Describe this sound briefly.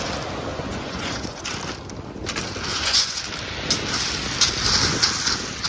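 Ocean surf breaking and washing up a pebble beach, with wind buffeting the microphone.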